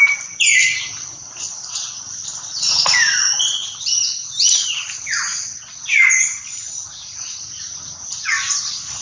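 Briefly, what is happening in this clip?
Forest ambience: a steady high insect drone.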